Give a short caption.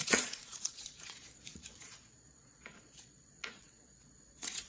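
Dry papery skin of a brown onion being peeled off by hand, with irregular crackling and tearing, and a few sharper clicks and knocks among them.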